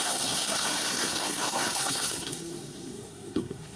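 Water poured from a cut-off plastic bottle splashing into open water. The splashing stops about two and a half seconds in, and a single short knock follows near the end.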